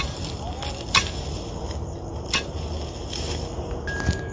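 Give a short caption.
Long-handled hoe striking dry, stony ground and grass stubble.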